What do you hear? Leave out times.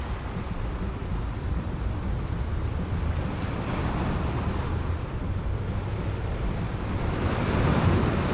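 Underwater ambient noise picked up by a camera in its housing.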